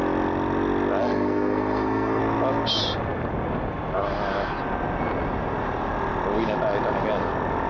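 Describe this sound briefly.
Rusi Mojo 110 motorcycle's small 110 cc engine running on the road amid steady rushing noise.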